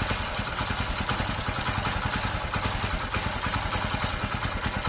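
Hero Passion Plus motorcycle's single-cylinder four-stroke engine idling steadily.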